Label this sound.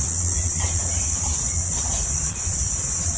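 insects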